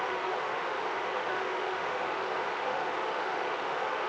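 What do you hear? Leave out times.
Steady hum of a video projector's cooling fan: an even hiss with a few steady tones that does not change.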